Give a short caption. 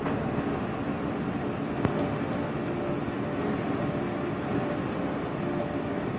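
Boat engine running steadily under a rushing wash of wind and water noise, heard from on board a vessel at sea.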